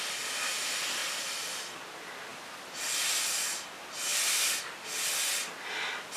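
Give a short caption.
Breath blown through a drinking straw onto wet poured acrylic paint.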